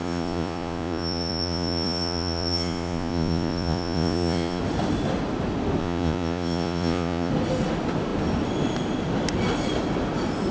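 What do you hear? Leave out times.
JR Kyushu 817-series electric train, coupled to an 815-series set, rolling slowly into the station over curved pointwork.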